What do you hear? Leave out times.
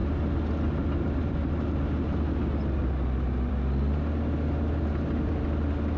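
Diesel engine of a piece of heavy earthmoving equipment running steadily at work.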